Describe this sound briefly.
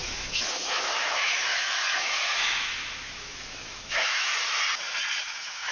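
Bursts of hissing from an aerosol cleaner spray can and a compressed-air blow gun, spraying cleaner onto greasy suspension and steering parts and blowing them down.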